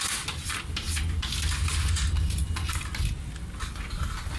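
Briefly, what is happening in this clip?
Plastic window tint film being worked onto car window glass.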